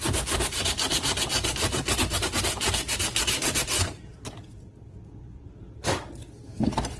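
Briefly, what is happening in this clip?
Coarse 36-grit sandpaper rubbed by hand in rapid back-and-forth strokes across the back of a piece of aluminum license plate, roughing up the metal so epoxy will grip. The scraping starts after a quiet moment and a knock, pauses with a few clicks.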